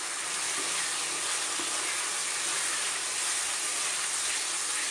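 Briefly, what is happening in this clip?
Pav bhaji sizzling in hot oil and butter in a kadai as it is stirred with a wooden spatula.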